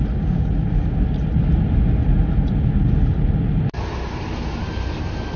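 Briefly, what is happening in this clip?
Car cabin noise while driving: a steady low rumble of engine and tyres on the road.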